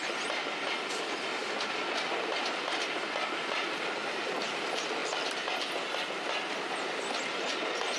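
A train of maroon passenger coaches rolling past at close range, the wheels clicking over rail joints and pointwork in an irregular stream of sharp clicks over a steady rumble, with a faint wheel squeal.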